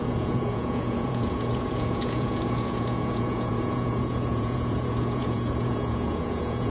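Wet hands sliding over a spinning lump of clay on an electric potter's wheel, a watery swishing hiss that gets louder about four seconds in, over the steady hum of the wheel running. The clay is being coned up and pressed back down while it is centred.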